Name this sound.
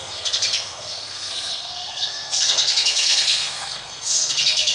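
sparrow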